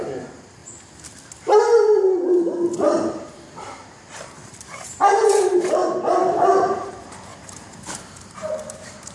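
A dog vocalizing during rough play with another dog: two loud, drawn-out bark-howls, each about a second and a half long and falling slightly in pitch, about one and a half and five seconds in, with shorter, quieter sounds between.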